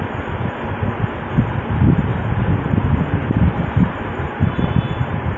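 Steady background hiss with irregular low rumbles and bumps, typical of moving air from a fan buffeting the microphone.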